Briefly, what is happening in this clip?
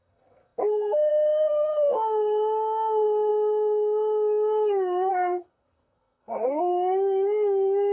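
Alaskan Malamute howling.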